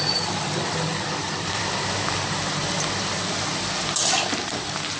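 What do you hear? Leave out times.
Sliced onions sizzling in hot mustard oil in a metal kadai, lightly sautéing. A spatula stirring them makes irregular sharp clicks and scrapes against the pan over the steady hiss of the frying.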